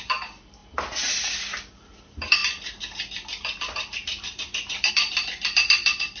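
A fork beating a raw egg in a small bowl: rapid, even clicking of the fork against the bowl, with a short rushing noise about a second in and a brief pause before the clicking resumes.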